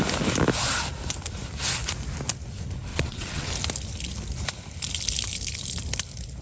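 Campfire crackling, with sharp pops scattered throughout. A soaked sock is wrung out by hand and water dribbles from it.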